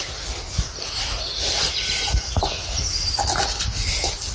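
Outdoor ambience with a steady high hiss, a few short soft thumps and taps scattered through, and faint high chirps.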